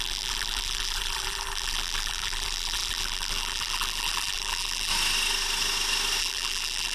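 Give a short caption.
Cordless drill spinning a Dremel cutting disc, cutting into the plastic of a car key fob housing.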